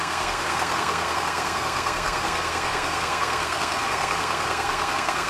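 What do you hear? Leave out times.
Small 1957 V6 diesel locomotive's engine idling steadily.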